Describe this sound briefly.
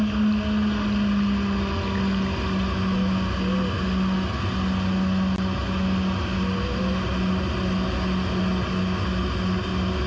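The airboat's two 3D-printed ducted fans, each driven by a 2200 kV brushless motor, running at speed with a steady hum over the rush of water past the hull.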